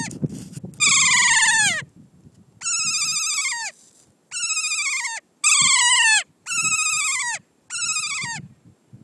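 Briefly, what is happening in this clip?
Kea calling over and over.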